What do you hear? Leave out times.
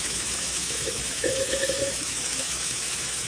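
Steady sizzling hiss of meat and chicken skewers cooking on an electric hotpot-and-grill plate.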